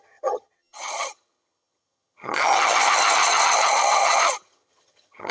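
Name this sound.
dog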